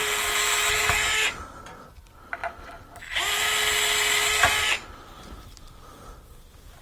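Small cordless drill boring two pilot holes into the wood floor of a guitar's pickup cavity. There are two runs of about a second and a half each, and the motor whines up to a steady pitch at the start of each.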